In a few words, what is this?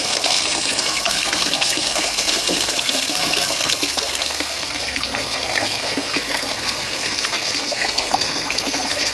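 pond water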